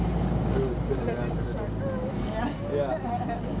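Tour boat's engine running with a steady low drone that cuts off just before the end, with people's voices over it.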